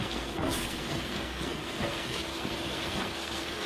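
Bible pages being leafed through and handled at a pulpit, faint rustles with one sharp knock about half a second in, over a steady low hum of room noise.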